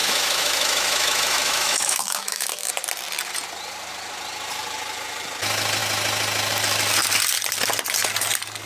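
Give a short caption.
A car engine running slowly while its tyre rolls over plastic toys, with about five short bursts of cracking and crunching plastic as each toy is crushed.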